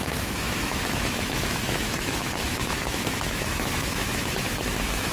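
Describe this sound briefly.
Steady rain falling.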